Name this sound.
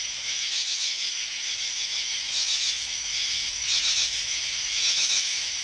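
hiss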